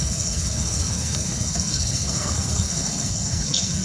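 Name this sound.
insects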